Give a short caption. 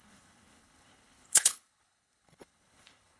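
Nail gun firing a nail into a wooden jig.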